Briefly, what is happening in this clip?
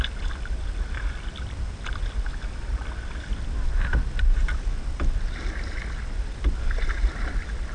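Canoe being paddled: water lapping and splashing along the hull with the paddle strokes, with scattered small knocks and a steady low rumble.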